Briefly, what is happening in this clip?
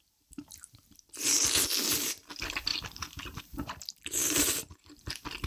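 Close-miked eating of saucy instant black bean noodles.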